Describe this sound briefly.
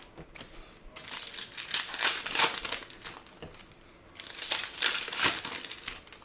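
Foil trading-card packs crinkling and rustling as they are handled and opened, in several short spells, with scattered light clicks and taps of cards between them.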